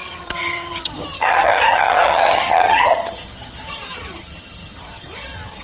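Domestic cat meowing over and over: a held meow at the start, a louder, rougher cry from about one and a half to three seconds in, then a few softer meows falling in pitch.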